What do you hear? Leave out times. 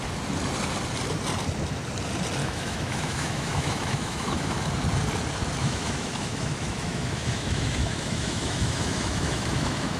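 Fast-flowing, mud-laden flash-flood water rushing steadily, with wind buffeting the microphone.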